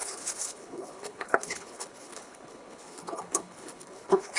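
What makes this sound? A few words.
knife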